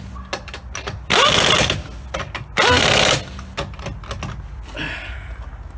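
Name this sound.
impact wrench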